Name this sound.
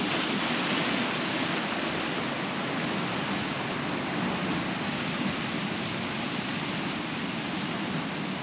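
surf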